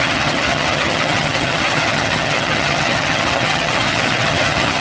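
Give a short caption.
Waterfall pouring over a rock ledge and splashing into a pool: a steady, even rush of falling water.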